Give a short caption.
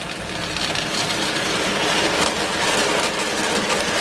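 Model Terrier tank locomotive hauling a rake of coal wagons along model railway track, its wheels rattling and clicking over the rails.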